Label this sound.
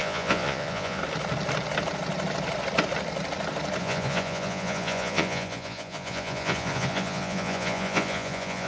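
sewing machine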